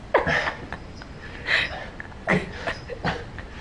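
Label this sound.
human voice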